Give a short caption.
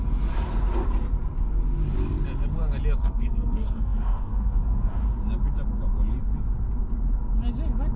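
Steady low rumble of a car driving along a highway, heard from inside the vehicle, with indistinct voices in the cabin.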